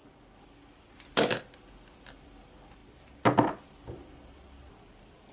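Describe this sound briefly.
Small objects being set down on a wooden desk: three sharp knocks.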